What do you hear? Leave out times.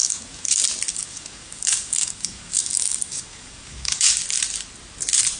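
A table knife cutting through the crispy, flaky crust of layered börek on a plate, the pastry crackling and crunching in a string of short bursts.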